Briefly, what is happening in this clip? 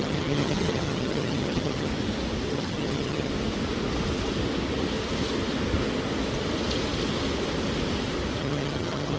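Wind buffeting the microphone.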